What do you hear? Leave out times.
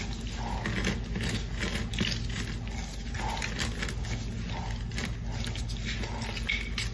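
Half a lemon being twisted and pressed on a plastic reamer juicer.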